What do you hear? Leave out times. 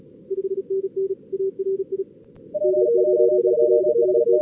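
Fast Morse code (CW) contest exchanges from a simulated two-radio contest setup: keyed tones of several different pitches, mostly around 400 to 550 Hz, sometimes two sending at once, over narrow-filtered receiver hiss that fills the short pauses between transmissions.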